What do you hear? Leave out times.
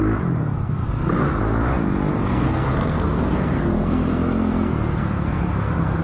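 Honda CRF450R's single-cylinder four-stroke engine revving up and down as the dirt bike is ridden around a motocross track, heard close up from the bike itself.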